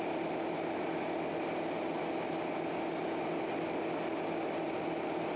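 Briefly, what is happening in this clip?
Steady, loud engine-room noise of a 1938 diesel-electric fireboat under way: diesel engines running with a high, steady whine over the drone.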